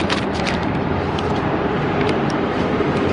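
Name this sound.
parts handling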